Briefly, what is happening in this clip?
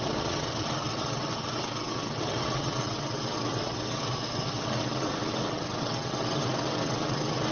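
Wood lathe spinning a burl bowl blank while a hand-held turning chisel cuts into it: a steady cutting noise over the lathe motor's hum.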